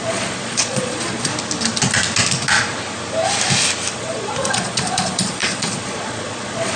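Typing on a computer keyboard: scattered single keystrokes, with a quick run of key clicks about two seconds in and another about five seconds in.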